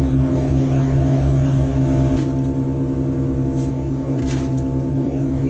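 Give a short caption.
A wooden boat's engine running at a steady pitch, a low even drone.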